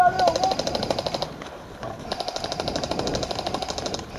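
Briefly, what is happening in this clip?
Airsoft guns firing on full auto: a rapid, even rattle of shots in several bursts.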